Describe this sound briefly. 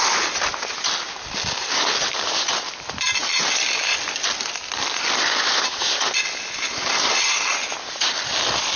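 Crampon-shod mountaineering boots crunching into steep packed snow, one step after another in an irregular rhythm as the climber kicks steps up a snow gully.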